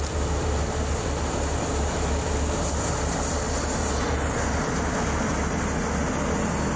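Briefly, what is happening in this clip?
TEM7A shunting diesel locomotives working under power as they pass close by pulling a train of gondola wagons: a loud, steady diesel drone with the wheels rolling on the rails.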